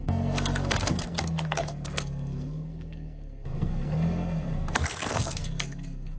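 A car tyre crushes hard plastic, which cracks and snaps over the car's low engine hum. First comes a run of sharp cracks from a plastic toy truck. About five seconds in there is a dense burst of crackling as a row of small plastic cups is crushed.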